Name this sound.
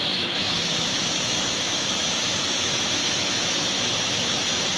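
motorcycle engine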